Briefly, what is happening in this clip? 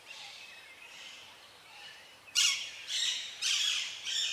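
Parakeets calling.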